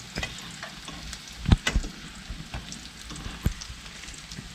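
Flour-coated catfish fillets frying in hot oil in a stainless steel pan: a steady sizzle with scattered crackling pops. A metal fork pushes the fillets around, with two sharp clicks a little under two seconds in.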